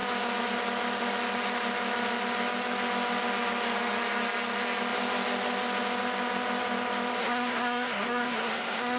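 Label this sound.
drone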